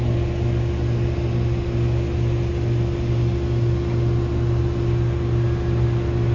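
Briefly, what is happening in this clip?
A steady hum with a constant higher tone over it and a hiss, cutting in and cutting off abruptly.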